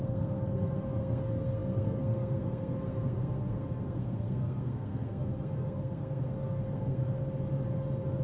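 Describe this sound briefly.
Cabin noise of an Airbus A320-family jet climbing after takeoff: a steady engine and airflow drone with a constant whine over it.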